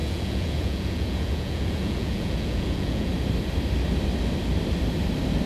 Stinging Nettle Trail. Union Pacific freight train passing in the woods.